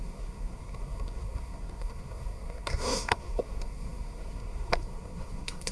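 A few light clicks from make-up items being handled, with a short hissing rustle about two and a half seconds in and single sharp clicks near the end, over a steady low hum.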